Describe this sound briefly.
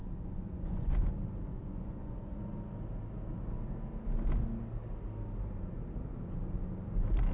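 Car driving, heard from inside the cabin: a steady low rumble of road and engine noise with a faint hum.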